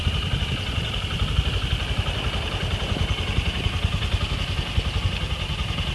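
Honda Grom's 125 cc single-cylinder four-stroke engine idling steadily, an even, rapid low putter.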